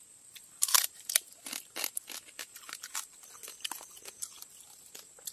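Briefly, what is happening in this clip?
Irregular crunching and scraping clicks from food being worked by hand and with a stick in a split bamboo tube, a few sharper cracks among them.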